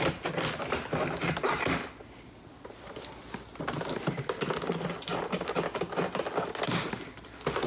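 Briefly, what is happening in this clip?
Scissors cutting open a cardboard box: a run of irregular clicks and snips, with cardboard scraping and crinkling.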